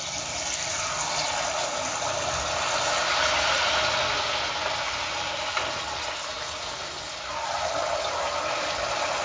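Gulgula batter frying in hot oil in a kadhai: steady sizzling and bubbling. It swells about half a second in and again near the end as more batter is dropped into the oil.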